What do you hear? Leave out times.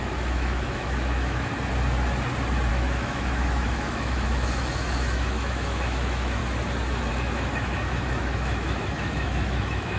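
Diesel engine of a KiHa 40 railcar idling while it stands at the platform.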